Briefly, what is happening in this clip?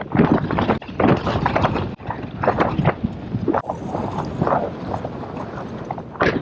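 Choppy sea water sloshing with wind on the microphone, in uneven bursts.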